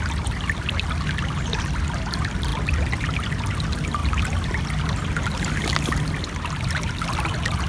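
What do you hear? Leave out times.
Shallow stream flowing over a stony bed: a steady trickling and splashing of water.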